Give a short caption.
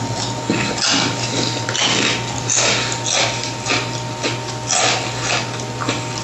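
A person chewing Doritos 3D Crunch puffed corn chips.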